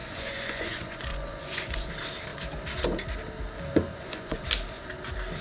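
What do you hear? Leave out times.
Sheets of a paper design pad being leafed through and handled: soft paper rustling with a few light taps and clicks.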